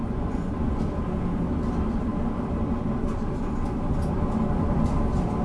Sound effects > Vehicles
just a quick take during transport
indoor, railway, train